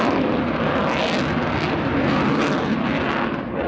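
Jet noise from a Sukhoi Su-27's twin AL-31F turbofans as the fighter manoeuvres: a loud, steady rumble with hiss that swells and fades several times.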